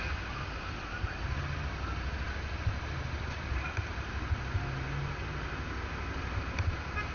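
Motorcycle engine running at low speed while the bike rolls off slowly, a steady low rumble with a few faint clicks.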